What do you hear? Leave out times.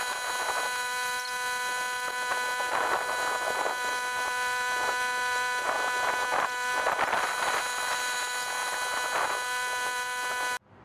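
A steady electric motor buzz at an unchanging pitch.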